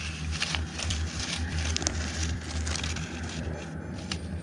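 Metal-detecting pinpointer poking and scraping through loose dirt and pebbles, giving scattered faint clicks and scrapes over a steady low rumble.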